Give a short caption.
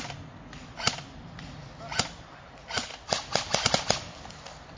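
Airsoft guns firing.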